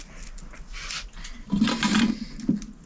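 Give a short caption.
Cleaver chopping onion on a plastic cutting board.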